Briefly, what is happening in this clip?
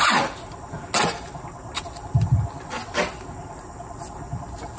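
Steady insect chirring, cricket-like, over a quiet rural background. A few sharp clicks or knocks cut through it.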